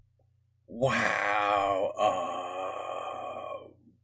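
A man's long, drawn-out vocal groan with a wavering pitch, starting about a second in and lasting some three seconds with a brief break in the middle.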